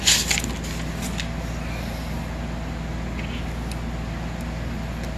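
A few brief clicks and rustles of an arm bumping and brushing the camera in the first half-second, then a steady low mechanical hum in the room.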